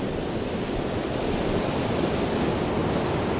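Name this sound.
ocean waves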